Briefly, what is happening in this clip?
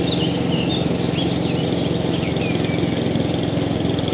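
A small engine running at a steady, even speed, a constant drone.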